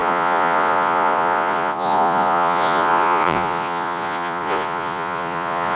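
Steady outdoor background noise in a parking lot, with one loud, sharp thump about three seconds in and a few faint clicks after it.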